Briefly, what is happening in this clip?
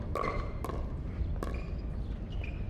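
Pickleball paddles striking a plastic pickleball during a fast rally.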